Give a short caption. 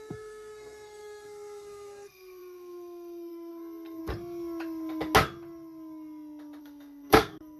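Pull-test rig's motor humming steadily, its pitch slowly sinking as the load builds on a rope tied with alpine butterfly knots. Sharp cracks and pops come from the loaded rope and knots.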